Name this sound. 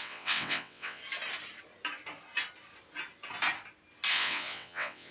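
baking tray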